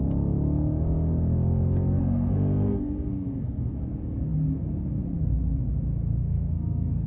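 Dodge Scat Pack's 392 (6.4-litre) HEMI V8 heard from inside the cabin, pulling steadily under throttle, then easing off about two and a half seconds in and running on at a steady cruise.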